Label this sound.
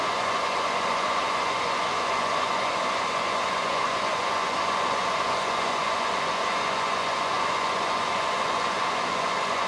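projector fan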